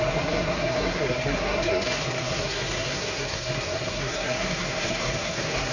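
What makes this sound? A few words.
welding arc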